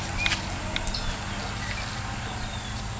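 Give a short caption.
Motorcycle engine idling with a steady low hum.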